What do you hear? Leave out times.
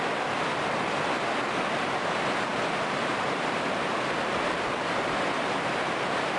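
Steady rushing of a river cascade at a cave mouth, an even hiss of falling water.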